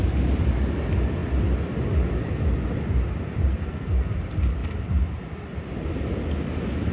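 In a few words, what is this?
wind noise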